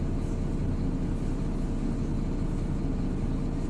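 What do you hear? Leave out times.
MAZ-103 city bus driving at steady speed, heard from inside the passenger cabin: an even engine and road rumble with a constant whine running under it, and a few faint rattles.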